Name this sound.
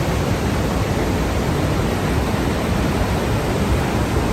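waterfall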